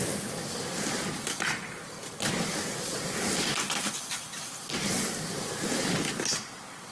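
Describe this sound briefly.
Skateboard wheels rolling back and forth on a mini ramp, the rumble swelling and fading with each pass, broken by a dozen or so sharp clacks as the board strikes the coping at the lip.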